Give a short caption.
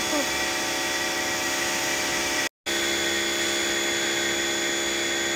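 Pressure washer running steadily: a motor whine over the hiss of the water jet from the spray wand.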